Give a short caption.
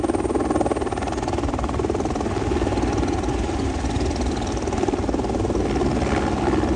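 Helicopter flying close by.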